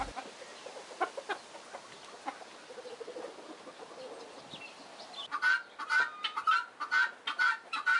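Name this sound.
guinea fowl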